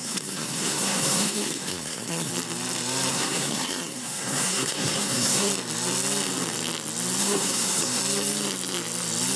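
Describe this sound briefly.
Husqvarna petrol brushcutter with a Stihl AutoCut 46-2 nylon-line head cutting tall grass. The two-stroke engine runs at high revs.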